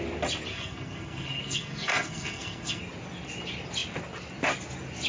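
A handful of sharp clicks and knocks of metal on metal as an electric kick scooter's rear hub motor is handled and turned over. The loudest knock comes a little over one and a half seconds in.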